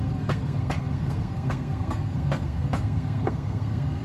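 Steady low rumble of machinery running, with sharp, evenly spaced clicks about two and a half times a second that stop about three and a half seconds in.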